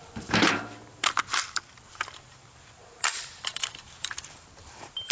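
A short-barreled AR-style pistol being handled, with sharp metallic clicks and clacks of its action, then one loud gunshot near the end.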